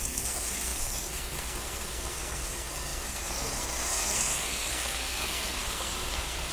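Melted butter sizzling in a hot pan: a steady, soft hiss with a faint tick about half a second in.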